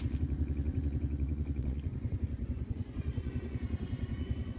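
ATV engine running with a steady, evenly pulsing chug, and a short click just after the start. A faint high whine comes in about three seconds in.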